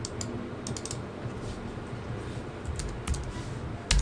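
Computer keyboard typing: a scattering of short key clicks in small clusters, as a date is typed into a field.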